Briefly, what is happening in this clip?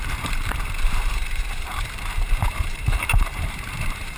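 Scott Scale RC 29 carbon hardtail mountain bike rolling down a rough dirt forest trail: a low rumble of tyres and trail noise with light rattling from the bike.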